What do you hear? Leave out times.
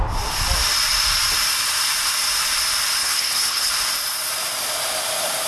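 Miniature steam locomotive blowing off steam in a loud, steady hiss.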